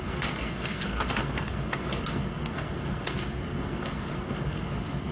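Irregular light plastic clicks and taps as the apheresis channel and its tubing are handled and pressed down into the centrifuge filler, over a low steady hum.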